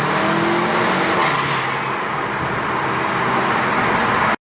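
Seat Leon Cupra 300's turbocharged 2.0-litre four-cylinder heard from inside the car under acceleration: the engine note rises for about a second and a half, then drops back as the DSG gearbox shifts up, and the engine pulls on steadily before the sound cuts off suddenly near the end.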